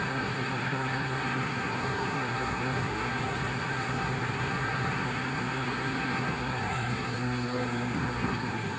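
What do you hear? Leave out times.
Small electric fan of a Mind Flex toy running with a steady whirring hum as it blows air up to hold the foam ball aloft.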